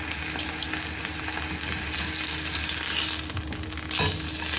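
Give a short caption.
A steak sizzling in a cast-iron skillet.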